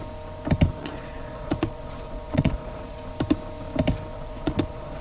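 Computer mouse clicking about once a second, some clicks in quick pairs, as links are right-clicked and opened in new tabs from the browser's context menu. A faint steady hum runs underneath.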